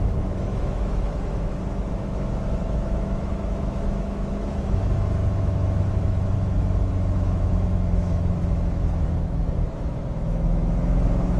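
1965 Corvette C2 Stingray's Blueprint stroker V8 with side-exit exhausts, running steadily while cruising on the road, heard from the driver's seat. The engine note gets a little louder about four and a half seconds in, dips briefly and comes up louder again near the end.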